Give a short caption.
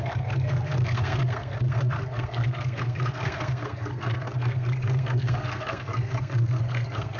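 Cement mixer running steadily as a makeshift washing machine, its drum turning with a constant low hum. Water and clothes slosh and churn inside the drum.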